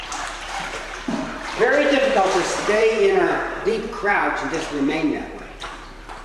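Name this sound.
water splashing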